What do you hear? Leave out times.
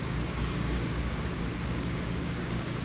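A steady low mechanical hum with an even hiss, like a fan or air conditioner running.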